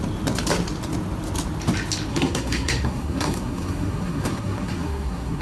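Scattered, irregular light taps and clicks as kittens pounce on and bat a small rubber balloon over ground strewn with dry leaves. A low steady hum runs underneath.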